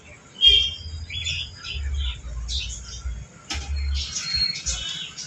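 Small birds chirping and twittering in short repeated calls, with low handling rumble and one sharp click about two-thirds of the way through.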